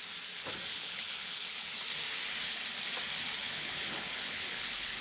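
Hot mustard oil sizzling steadily in a frying pan under freshly added boiled vegetables.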